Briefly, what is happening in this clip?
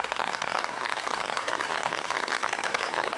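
Steady rain falling, a faint dense patter of fine drops.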